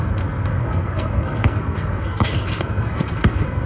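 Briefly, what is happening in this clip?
A basketball being dribbled.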